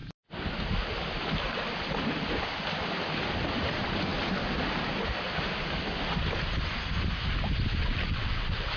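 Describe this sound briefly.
Wind buffeting the microphone.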